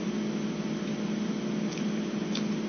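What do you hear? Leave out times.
Steady low electrical hum, with a few faint soft clicks and squishy mouth noises from a man chewing a breadstick.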